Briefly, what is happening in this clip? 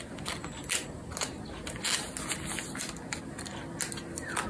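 Photocards and plastic card sleeves being handled.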